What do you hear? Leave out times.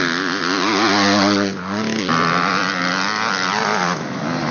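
Motocross bike engines revving on a dirt track, the pitch rising and falling with the throttle, with more than one engine heard at once.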